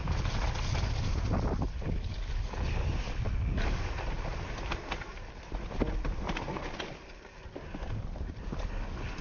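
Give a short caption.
Heavy wind rumble on the microphone with frequent rattles and knocks, as from a downhill mountain bike running over a rough trail.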